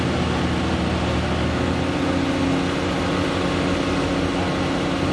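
Unimog 404 S trial truck's engine running steadily as the truck crawls slowly through mud.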